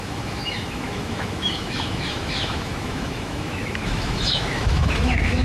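House sparrows giving short, high, scattered chirps. A louder low rumble starts about four and a half seconds in.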